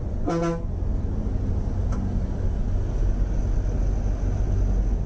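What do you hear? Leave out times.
Inside a moving city bus: steady engine and road rumble.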